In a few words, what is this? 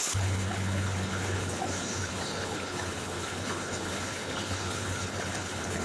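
rustling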